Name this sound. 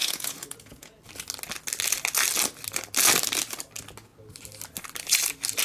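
card pack wrapper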